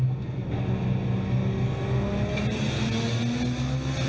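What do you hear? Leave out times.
Nissan Skyline R32's RB straight-six race engine heard from inside the cabin, pulling hard up through the gears. Its pitch climbs and drops back at each upshift, several times, over a steady low drone of road and cabin noise.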